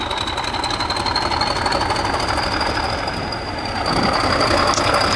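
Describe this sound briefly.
British Rail Class 40 diesel locomotive 40106, its English Electric 16-cylinder engine giving the class's high turbocharger whistle.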